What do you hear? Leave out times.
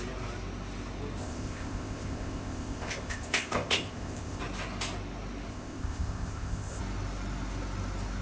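Busy commercial kitchen.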